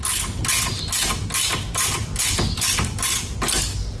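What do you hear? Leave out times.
Ratcheting combination wrench clicking as it tightens a 17 mm suspension A-arm pivot bolt against its 19 mm nut.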